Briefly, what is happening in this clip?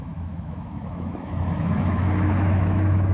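Cars driving past on a street over a low engine rumble.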